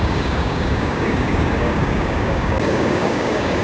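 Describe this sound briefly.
Boeing 777 airliner's twin jet engines running steadily as it flies low on final approach and lands.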